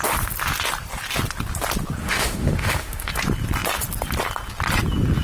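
Footsteps on gravel: a run of uneven steps as someone walks.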